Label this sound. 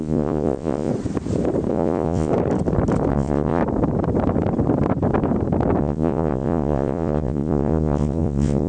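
wind noise, horse hooves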